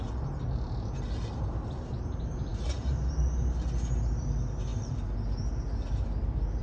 Halesworth market town; sounds of summer through the attic skylight - Rural town archetypical wildlife/human sound mix
From the attic skylight, swifts close by, work in the garden with radio playing, a goldfinch on the roof, traffic, chugging machine in the distant, a neighbour's canary sings from a cage.
England, United Kingdom, July 2021